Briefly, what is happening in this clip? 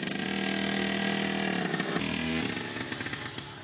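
A 49cc two-stroke pocket bike engine being started: a few short bursts as it fires and dies.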